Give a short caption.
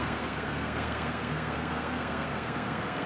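Steady mechanical rumble and hiss of industrial machinery running, a waste-processing line's motors and conveyors, with a low hum underneath that shifts in pitch now and then.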